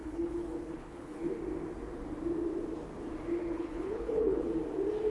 Siilotie, Oulu, Finland - Pigeons inside a defunct workshop
Pigeons calling and flying inside a defunct workshop. You can also hear cars driving by and people speaking outside the workshop. Recorded with Zoom H5 with default X/Y capsule, noise removed in post.